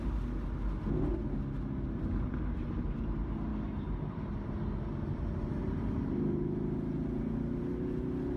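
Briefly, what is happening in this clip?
Car engine under load heard from inside the cabin, with steady road and tyre noise beneath it. The engine note falls and climbs again a few times as the car slows and accelerates.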